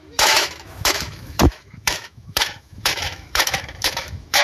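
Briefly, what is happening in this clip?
Wood being chopped into small pieces for the campfire with an edged tool. It is a series of sharp knocks.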